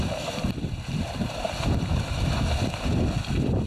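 Wind buffeting the camera microphone outdoors, an uneven low rumble that swells and falls in gusts.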